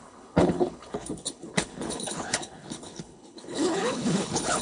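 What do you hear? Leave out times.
Handling noise as the fabric window shades of a truck-bed camper tent are opened: rustling with several sharp knocks and clicks scattered through.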